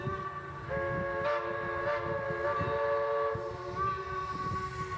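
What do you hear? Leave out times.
Steam locomotive whistle blowing a chord in a string of long blasts.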